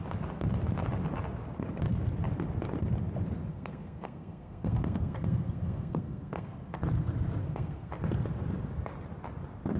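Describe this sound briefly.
Aerial fireworks shells bursting one after another: a continuous run of sharp bangs, some in quick clusters, with a low rumble rolling between them.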